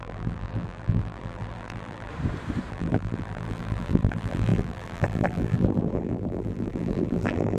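Wind noise on a handheld camera's microphone over street ambience, with a vehicle close by. From about half a second in there is a string of irregular knocks and bumps as the camera is handled on the way into the car.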